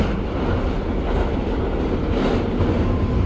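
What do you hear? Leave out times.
R62A subway car running through a tunnel: steady rumble and clatter of steel wheels on the rails.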